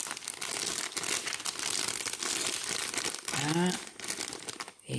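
Clear plastic bags crinkling as bagged plastic model-kit runners are handled and lifted out of their box, an irregular run of many quick crackles.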